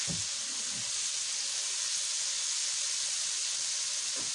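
Flour-coated calamari pieces deep-frying in hot oil, a steady sizzle.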